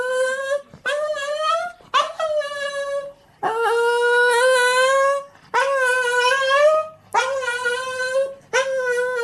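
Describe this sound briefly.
An elderly Shih Tzu whining and crying with a plush toy in its mouth, about nine high, drawn-out cries.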